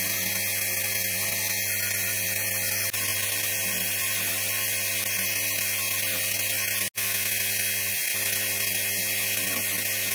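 Drill press driving a sanding drum as a spindle sander, its motor giving a steady hum with a hiss over it as a wooden grip is sanded on the drum. The sound starts suddenly just after the start and drops out for an instant about two-thirds of the way through.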